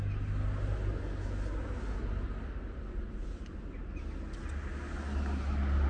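A motor vehicle's engine running as a low, steady hum, which grows louder about four and a half seconds in.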